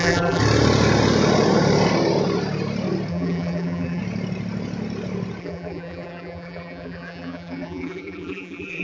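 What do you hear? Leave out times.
Massey Ferguson 1035 DI tractor's three-cylinder diesel engine running under load as it works through deep mud.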